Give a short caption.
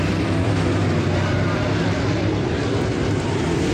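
Race car engines running laps on a dirt oval.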